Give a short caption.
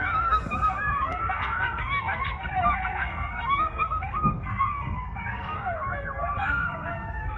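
A group of coyotes yipping and howling together: many overlapping wavering, gliding calls.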